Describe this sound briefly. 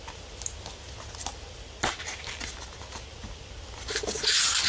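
Pages of a softcover paper booklet being handled and flipped through.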